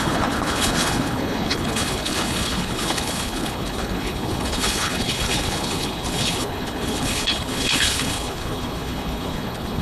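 Kitchen scissors snipping food over metal bowls: a few sharp metallic clicks, two close together about three-quarters of the way through and a fainter one near the end, over a steady hiss.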